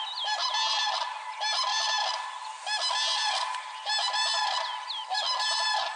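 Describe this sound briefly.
Common cranes (Grus grus) calling: a few quiet calls.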